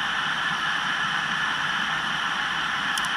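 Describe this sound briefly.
Lock pick working the pins of a Yale Y90S/45 pin-tumbler padlock: a few faint, widely spaced clicks over a steady hiss.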